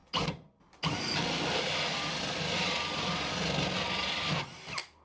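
Cordless drill with a hole saw cutting a round hole through a 9 mm marine plywood deck: a short blip of the trigger, then a steady run under load for about three and a half seconds that stops abruptly.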